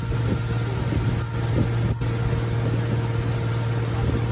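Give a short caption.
Powerboat engine running steadily at speed, a constant low drone, over the rushing noise of the wake and wind.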